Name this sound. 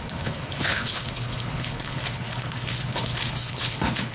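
foil wrapper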